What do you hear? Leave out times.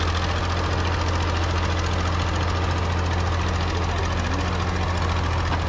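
1956 Caterpillar D6 9U crawler dozer's diesel engine running steadily with a deep hum while the machine crawls and pushes dirt with its blade.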